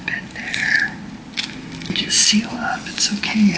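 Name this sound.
medical dressing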